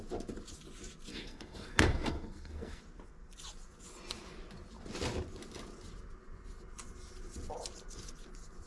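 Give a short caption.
Scattered knocks, cracks and scraping as pieces of a rotten wooden subfloor and debris are handled and pulled out by hand.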